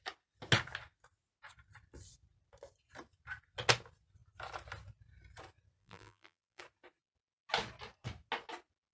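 Short clicks, taps and scrapes of a paper trimmer being worked to cut cardstock and then moved aside, with louder knocks about half a second in, about three and a half seconds in and around seven and a half to eight and a half seconds in.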